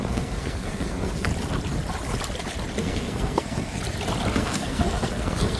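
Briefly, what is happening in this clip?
Sea and wind: a steady, low rush of waves with wind buffeting the microphone.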